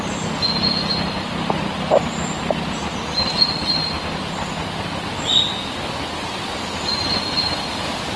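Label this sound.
bird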